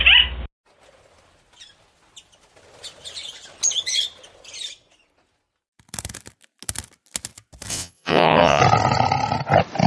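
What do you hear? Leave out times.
A run of different animal sounds.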